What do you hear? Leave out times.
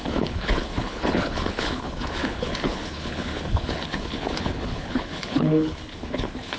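Giant Trance 29 full-suspension mountain bike riding over a rocky trail strewn with dry leaves: tyres rolling through the leaves and over rocks, with frequent sharp knocks and rattles of the bike.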